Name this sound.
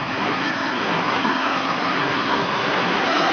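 traffic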